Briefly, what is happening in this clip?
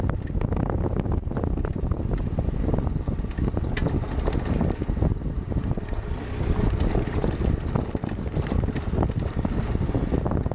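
Adventure motorcycle riding a rough dirt and gravel road: wind buffeting the microphone over the steady running of the engine and tyres, with frequent small knocks and rattles from the bumps.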